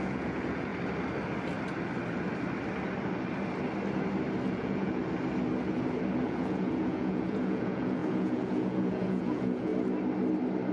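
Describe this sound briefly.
Aircraft engine running steadily at close range, a loud even drone with several constant low tones.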